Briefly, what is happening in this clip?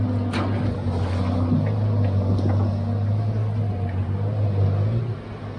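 John Deere tracked log loader's diesel engine running under hydraulic load while its grapple picks up and swings logs.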